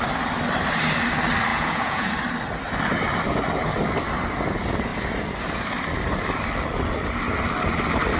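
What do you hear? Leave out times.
Sikorsky MH-60T Jayhawk helicopter, with its twin General Electric T700 turboshaft engines and main rotor running on the ground, makes a loud, steady drone. A low hum in it comes and goes.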